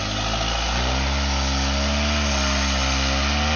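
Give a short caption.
Off-road trial vehicle's engine running under throttle.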